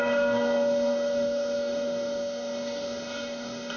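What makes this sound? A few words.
bell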